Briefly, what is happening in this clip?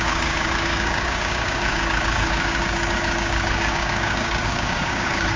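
Forklift engine running steadily while the forklift loads a heavy machine.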